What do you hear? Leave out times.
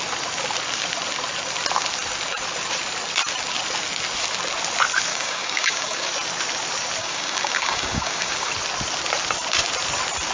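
Wood campfire crackling: a steady hiss with a dozen or so sharp pops and cracks scattered through, some in quick pairs.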